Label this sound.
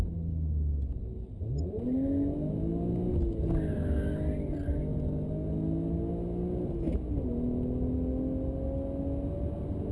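car engine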